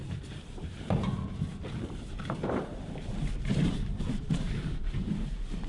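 Poster paper being handled and rubbed flat against a billboard panel by hand: irregular rustling and rubbing with scattered knocks, a sharp one about a second in.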